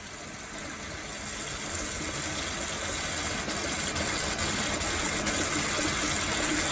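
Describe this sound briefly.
Kitchen tap running a steady stream of water onto leafy greens in a plastic colander in a metal sink.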